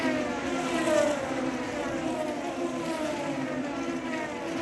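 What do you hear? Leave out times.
Super Formula single-seaters' turbocharged four-cylinder engines passing one after another on the main straight. Each car's pitch falls as it goes by, over a steady engine drone.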